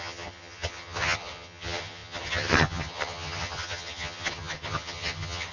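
Foliage and twigs rustling and crackling as a guava tree's branches are handled during pruning, with scattered sharp clicks and snaps; the loudest snap comes about two and a half seconds in.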